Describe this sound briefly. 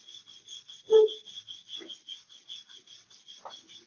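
Hand work on a rusty axe head and a wooden handle blank, heard as scraping and rubbing in several runs.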